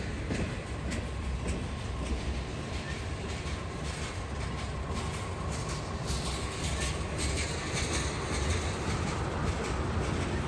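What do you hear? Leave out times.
Norfolk Southern freight train rolling past at track side.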